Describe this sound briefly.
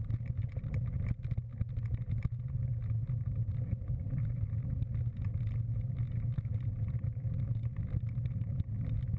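A moving vehicle's engine running at a steady speed: a constant low drone that neither rises nor falls.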